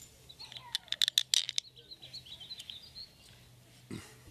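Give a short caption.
Small birds chirping and twittering.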